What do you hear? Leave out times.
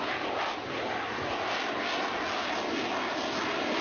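F-35A Lightning II's single Pratt & Whitney F135 turbofan running in afterburner as the jet climbs steeply away: loud, steady jet noise with a slowly sweeping, phasing quality.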